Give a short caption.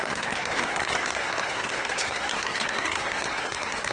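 A large theatre audience applauding a ballet curtain call: dense, steady clapping that does not let up.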